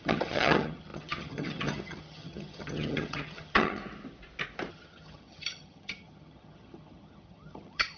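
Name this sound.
siren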